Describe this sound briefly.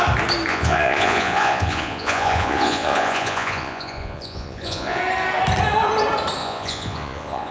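Basketball game sounds in a gym: a ball bouncing on the hardwood floor during play, over the talking and shouting of spectators in the stands.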